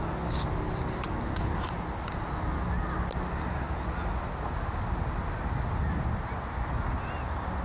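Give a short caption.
Wind buffeting an action camera's microphone as it is moved about.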